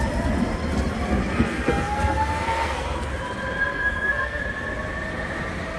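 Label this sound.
tram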